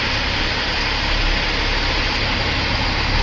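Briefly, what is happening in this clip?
Freightliner FLD120's Cat 3406E diesel engine running at low speed while the tractor-trailer backs slowly, heard as a steady hiss over a low rumble through a camera mounted outside the cab.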